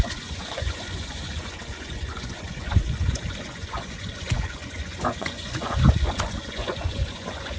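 Water trickling from a garden hose onto a wooden deck while ducks splash and paddle in the shallow water, with scattered short splashes.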